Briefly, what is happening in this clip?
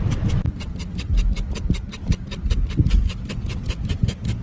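Knife blade scraping aloe vera gel off the leaf, with soft rubbing and handling knocks, over a fast, even ticking.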